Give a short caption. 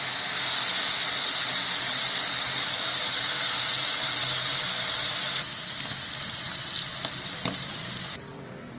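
Sliced mushrooms sizzling as they fry in hot oil.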